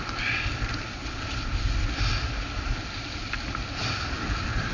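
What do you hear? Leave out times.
Skis hissing and scraping over packed snow at speed, with wind rumbling on the microphone and occasional clicks.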